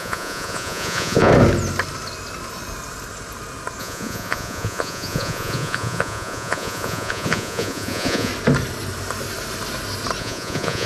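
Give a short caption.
Panasonic combination microwave oven.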